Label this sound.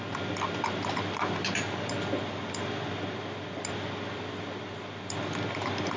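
computer keyboard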